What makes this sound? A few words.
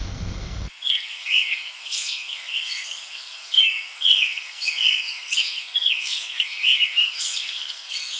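bird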